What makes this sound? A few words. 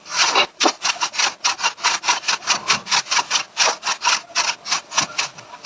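cloves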